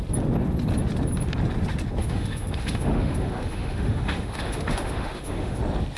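Mountain bike riding fast down a rough dirt singletrack: steady rumble of the tyres on dirt, with irregular knocks and rattles from the bike over the bumps.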